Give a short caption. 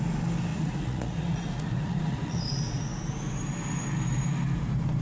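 Steady low rumbling background hum.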